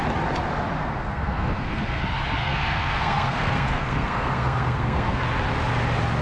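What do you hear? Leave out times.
Road traffic passing close by on a highway.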